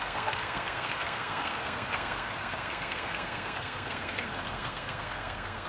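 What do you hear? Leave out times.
OO gauge model trains running on track.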